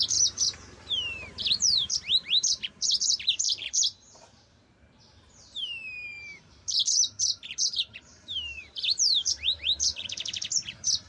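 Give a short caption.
Yellow-fronted canary singing.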